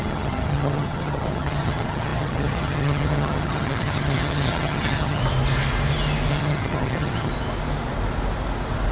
Recording by my Neumann TLM102 inside room, near opened window